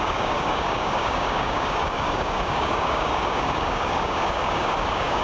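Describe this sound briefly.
Ultralight weight-shift trike in cruising flight: steady engine and pusher-propeller drone mixed with wind rushing over the wing-mounted camera's microphone.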